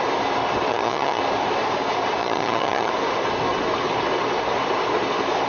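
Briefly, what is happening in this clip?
Tobu 5700 series electric train, an older type with nose-suspended traction motors, running steadily at speed. A continuous rumble of wheels on rail and drive noise is heard from the driver's cab.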